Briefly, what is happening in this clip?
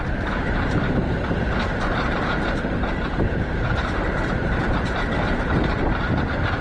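Land Rover Defender 90's TD5 five-cylinder turbodiesel running under way on a rough dirt track, with tyres crunching over stones and the body rattling over the bumps. A steady high whine runs over the rumble.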